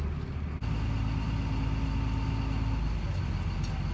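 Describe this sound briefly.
Tour boat's engine running with a steady low hum.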